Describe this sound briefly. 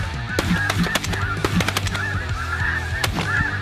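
A large flock of snow geese calling overhead, a dense continuous chorus of high yelping honks.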